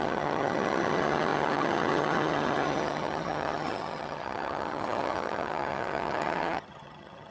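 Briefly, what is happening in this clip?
Motor vehicles running near the microphone.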